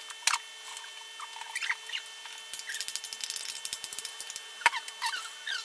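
Metal spoons scraping cream out of a ceramic mixing bowl and clinking on a glass baking dish, with a quick run of scrapes and taps about three seconds in and a few short squeaks.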